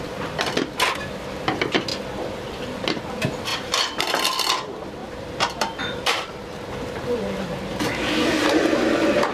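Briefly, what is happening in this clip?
Small metal donburi pans, bowls and utensils clinking and clattering against one another on a gas range, in many sharp, irregular knocks over a steady kitchen hum.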